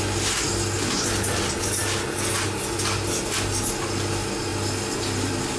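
Metal apple corer being worked into a Golden apple, giving faint, repeated scraping strokes as it cuts through the flesh. Under it runs a low hum that pulses about twice a second.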